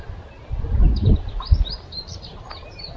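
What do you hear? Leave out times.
Songbirds chirping and singing in a quick, busy series of short high notes, with irregular low thumps and rumbles underneath.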